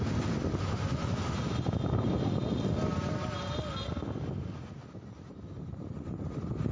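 Wind rumbling on the microphone and street traffic noise, heard while riding an open e-bike through city traffic. The rumble eases for a moment about four and a half seconds in.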